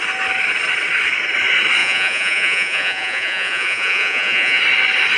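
Handheld vacuum cleaner running steadily, a loud even rush of motor and air as its nozzle is drawn over fabric sofa upholstery.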